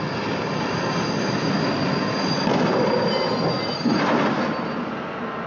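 Diesel locomotive running in with its wheels squealing, then striking a coach bus: a loud crash about two and a half seconds in and a second bang about a second and a half later.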